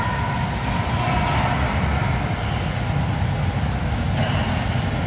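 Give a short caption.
Steady low rumbling background noise.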